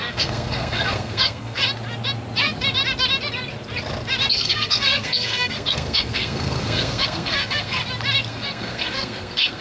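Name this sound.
zebra finch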